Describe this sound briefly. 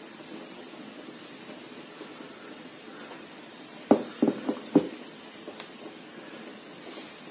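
Zucchini pancake batter sizzling steadily in a hot, oiled frying pan as more batter is spooned in and spread.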